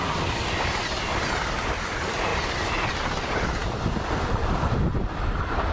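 Amtrak electric passenger train of stainless-steel Amfleet coaches rushing past at speed on the near track. The high hiss of the passing cars dies away about five seconds in, leaving a low rumble.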